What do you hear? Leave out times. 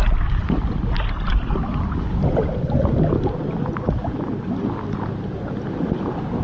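Lake water sloshing and lapping close by as a dog swims through it, with small splashes.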